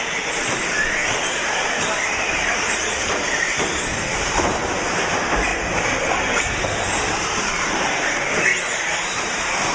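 Several electric 4WD short-course RC trucks racing around a track, their motors whining in shifting pitches over steady tyre and running noise.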